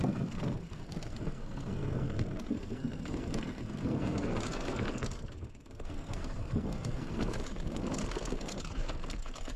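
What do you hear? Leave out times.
Mountain bike being ridden on a trail: a continuous rushing tyre noise with many small knocks and rattles.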